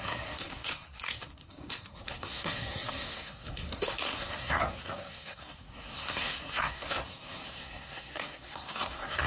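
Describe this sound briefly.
Pages of a paperback colouring book being turned one after another, each turn a short papery swish and rustle, with a hand brushing over the paper between turns.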